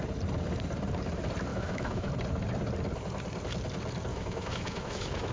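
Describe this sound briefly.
Steady rush of water along a moving fishing boat, with a low motor rumble underneath.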